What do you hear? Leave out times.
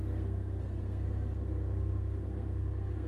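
Large diesel engine running steadily, heard from inside a haul truck's cab as an even, loud low drone with a steady hum above it.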